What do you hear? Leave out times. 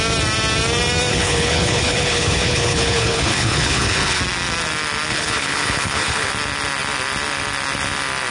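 A small two-stroke Cox model glow engine spinning a two-blade propeller runs at full throttle, near 14,000 rpm.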